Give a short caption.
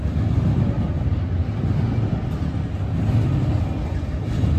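Train rolling past close by: a steady low rumble of wheels on rail that swells and eases, with a few faint clicks.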